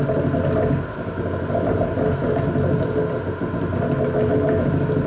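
Water boiling in pots on an electric hob: an uneven bubbling rumble with a few faint knocks.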